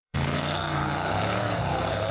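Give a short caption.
Formula Offroad hill-climb car's engine running at high revs under heavy load as it climbs a steep gravel slope, its pitch wavering up and down.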